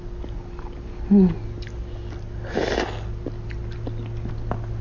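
Close-up mouth sounds of someone eating ramen noodles: chewing with small wet clicks, a short hummed 'mm' about one and a half seconds in, and a brief breathy rush of air a little later.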